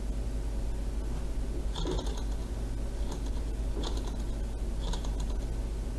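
A few faint, light clicks about a second apart, starting about one and a half seconds in, as fingers touch the flywheel and linkage of a small model Stirling engine that is not running, over a low steady hum.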